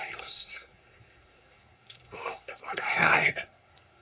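A man speaking softly in a breathy whisper: one short phrase at the start, then a longer one a little past two seconds in.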